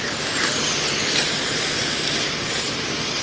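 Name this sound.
RC car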